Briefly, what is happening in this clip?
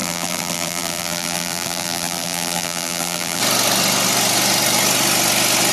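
Gasoline engine on a TMG Industrial TMG-PSM28 portable bandsaw sawmill running steadily.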